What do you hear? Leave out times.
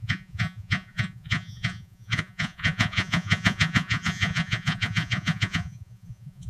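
Winegard Trav'ler satellite dish turret being rocked by hand, clicking and knocking in its loose turret bearing: way too much movement.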